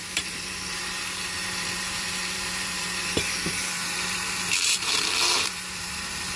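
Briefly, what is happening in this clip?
Handheld rotary tool with a burr grinding down the mushroomed head of a diecast metal rivet to release the baseplate, a high-pitched grinding that comes and goes as the burr is worked round the rivet.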